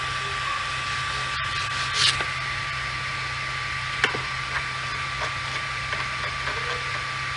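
Powered-on Ender 3 V2 3D printer giving a steady hum with a thin high whine, during manual bed leveling with a sheet of paper. The paper rustles briefly about one and a half seconds in, and a few light clicks and taps follow.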